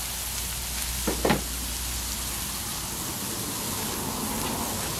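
Whiting and salmon fillets sizzling in oil on a hot propane flat-top griddle: a steady frying hiss. Two short, louder sounds come about one and a half seconds in.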